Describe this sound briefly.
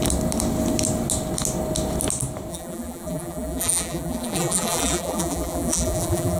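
Plastic LEGO bricks clicking and snapping together as they are handled and pressed into place, in scattered sharp clicks.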